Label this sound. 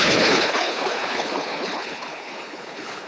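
waves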